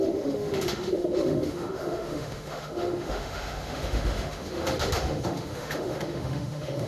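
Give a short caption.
Alföldi-Körösi tumbler pigeons cooing, several low coos overlapping without a break, with a few sharp clicks here and there.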